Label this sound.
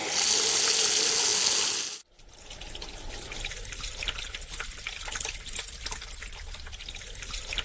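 water tap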